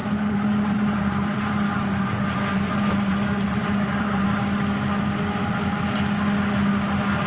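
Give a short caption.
New Holland self-propelled forage harvester cutting and chopping standing maize for silage, a loud steady machine drone with a constant hum, mixed with the engines of the tractors pulling trailers alongside.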